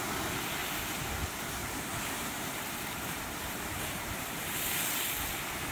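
Ocean surf rushing and breaking against the dark basalt rocks below a sea cliff, with wind buffeting the microphone and a brief low thump from a gust about one and a half seconds in.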